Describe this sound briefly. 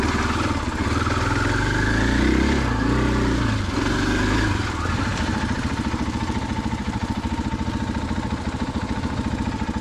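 KTM 500 EXC-F's single-cylinder four-stroke engine running as the dirt bike is ridden along single track, its revs rising and falling with the throttle.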